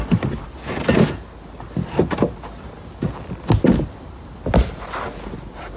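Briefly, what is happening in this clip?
Irregular wooden knocks, thumps and scrapes with footsteps as freshly sawn pine boards are handled.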